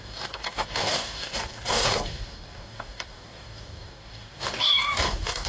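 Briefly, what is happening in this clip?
Kitten meowing repeatedly.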